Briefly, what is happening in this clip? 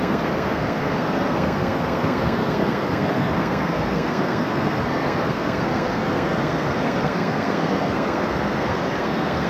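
Mountain headwater stream rushing over rocks: a steady, even rush of water.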